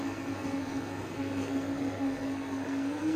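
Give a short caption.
Commercial countertop blender running as it blends a drink, a steady motor whine that dips in pitch just after it starts, holds level.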